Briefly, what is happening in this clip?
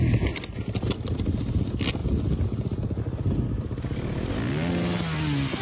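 Off-road dirt bike engines revving up and down as they ride.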